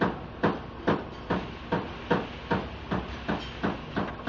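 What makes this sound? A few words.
metal tapping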